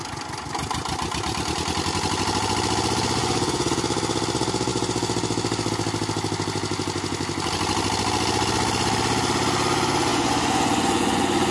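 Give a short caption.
Diesel tractor engines working hard as an Escort 435 tows a mud-stuck Eicher 364 with a loaded trolley by rope.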